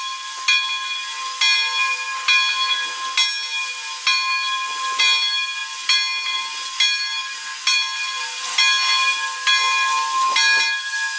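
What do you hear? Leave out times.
Steam hissing from the Pere Marquette 1225 steam locomotive, a 2-8-4 Berkshire.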